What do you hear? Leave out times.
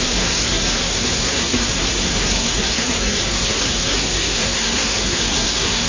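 Shelled corn pouring from a tipped truck bed through a wire grate into a grain auger's hopper, a steady rushing hiss over the low running of the auger and machinery.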